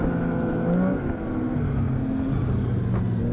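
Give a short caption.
Arctic Cat snowmobile engine running under way, holding a steady pitch for long stretches.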